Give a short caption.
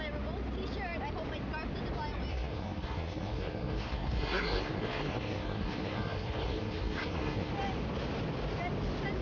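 Loud, steady outdoor noise with wind buffeting the phone's microphone in an uneven low rumble, and faint voices now and then.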